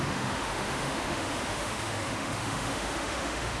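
Steady, loud hiss of rain falling on a wet street, heard on a camera microphone, cutting off suddenly near the end.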